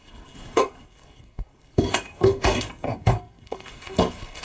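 Kitchen dishes and utensils knocking and clinking: about six sharp strikes, most of them bunched in the middle, a few with a short ring.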